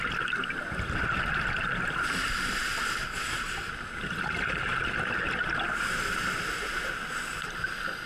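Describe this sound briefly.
Scuba diver breathing through a regulator underwater.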